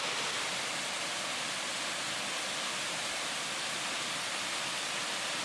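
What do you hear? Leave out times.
Waterfall spilling in thin sheets over a layered rock ledge and splashing onto the rocks below.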